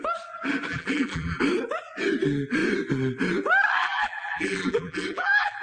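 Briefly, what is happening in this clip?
A man laughing hard without words: a run of high-pitched rising squeals and breaths, one after another.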